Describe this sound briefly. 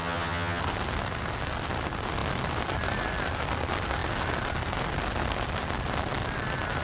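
Heavy tropical-storm rain pouring steadily onto flood water and trees: a dense, even hiss full of the fine patter of drops.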